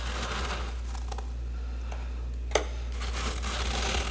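A hand crunching and scraping through soft, snow-like freezer frost in two spells, with one sharp crack a little past halfway, the loudest sound.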